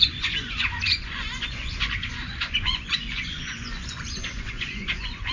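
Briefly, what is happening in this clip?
White-backed vultures squabbling over a carcass: a dense run of short squealing and chirping calls.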